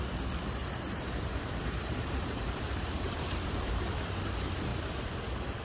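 Wind buffeting the phone's microphone: a steady, deep rumbling noise. A quick run of faint, high chirps from a small bird comes about four and a half seconds in.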